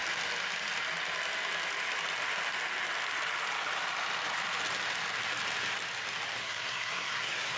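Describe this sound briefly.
HO scale model ore train running past: the cars' metal wheels click and clatter rapidly over the track.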